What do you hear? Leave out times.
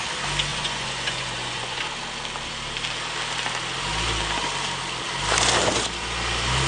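Range Rover Velar SUV engine running at low speed on a rough dirt trail, its pitch rising and falling several times as the throttle is worked over the ruts. Occasional short sharp knocks and crunches come from the tyres on the stony ground.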